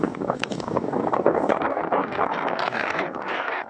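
Wind buffeting the camera's microphone: a loud, rough, gusting rumble with crackling.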